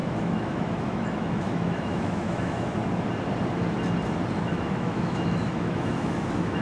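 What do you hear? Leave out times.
NJ Transit multilevel commuter train pulling out of the station.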